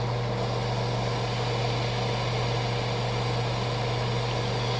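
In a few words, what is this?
airbrush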